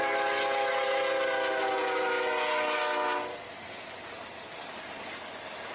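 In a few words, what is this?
freight train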